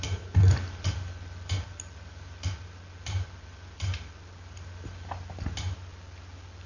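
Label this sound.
computer mouse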